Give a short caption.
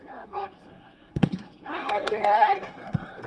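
Footballers shouting to each other on the pitch.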